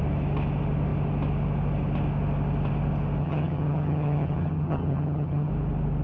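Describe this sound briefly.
Hand-held power drill running steadily, spinning a hone inside an engine cylinder bore to polish the bore wall, with a constant motor hum and faint scattered clicks.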